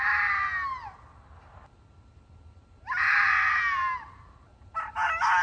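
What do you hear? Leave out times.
Red fox screaming: three harsh, high calls.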